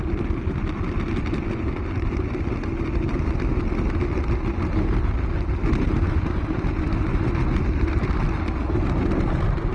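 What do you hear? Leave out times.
Model train wheels rolling and rattling along 45 mm gauge garden railway track, heard from a camera riding on the train: a steady low hum and rumble with rapid small clicks over the rails. It starts suddenly as the train gets under way.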